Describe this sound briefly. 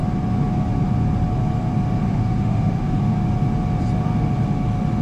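Boeing 777-300ER cabin noise during pushback, heard from a window seat.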